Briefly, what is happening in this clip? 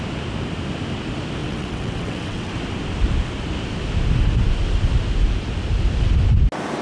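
Roar of floodwater from a dam's flood-control release, a huge muddy jet churning and crashing into the outlet basin, with a deep rumble under a steady rush.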